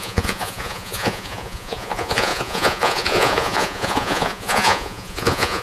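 Crinkling and rustling of a Mylar food-storage bag being handled, with scattered light clicks and taps.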